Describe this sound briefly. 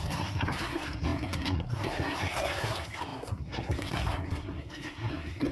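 Wet sinking fishing net being hauled by hand into a small boat. Water trickles and splashes off the mesh, with scattered light knocks throughout.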